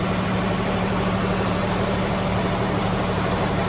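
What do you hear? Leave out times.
Wood-Mizer LT40 hydraulic band sawmill running steadily, its engine humming as the band blade saws an oak log.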